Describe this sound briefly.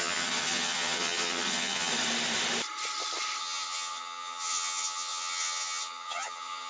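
Rotary grinder with a long-shank abrasive stone working the cast-iron port of a flathead engine block.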